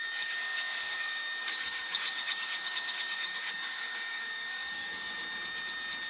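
Power drill running steadily with a 9 mm bit, boring out a nitro RC engine's carburetor venturi to 9 mm: a constant high motor whine over the rough scrape of the bit cutting.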